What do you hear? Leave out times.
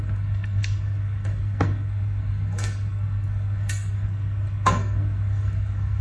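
Wooden spatula clicking and scraping against a metal wok while stirring broccoli florets in water: irregular light taps.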